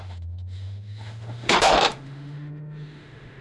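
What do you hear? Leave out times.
Plastic snowboard knocking and scraping on asphalt as the rider shifts and hops in its strap bindings: a handful of sharp, irregular knocks.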